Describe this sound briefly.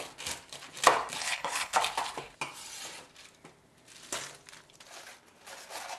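Kitchen knife chopping napa cabbage on a wooden cutting board, in quick runs of strokes with short pauses between them.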